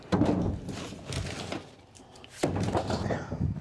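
Split firewood logs knocking and scraping against each other as they are pulled from a stacked pile, in three clattering bursts.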